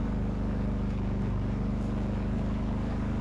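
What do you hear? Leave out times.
Kubota utility vehicle's engine running loud and steady as it drives along a dirt track.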